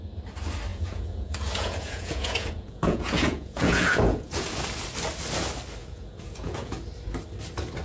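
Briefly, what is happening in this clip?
Kitchen handling sounds: irregular rustling, scraping and knocks of things being handled, with one sharp knock.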